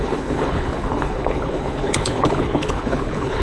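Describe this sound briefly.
Trek Farley 9.8 fat bike rolling over a dirt trail: a steady rumble from the tyres, with scattered sharp clicks and knocks as it goes over bumps, and wind on the microphone.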